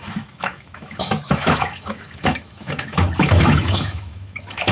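Water splashing and sloshing, a run of irregular splashes and drips, loudest a little past the middle.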